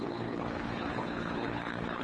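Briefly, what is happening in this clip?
NYPD helicopter running steadily as it flies off.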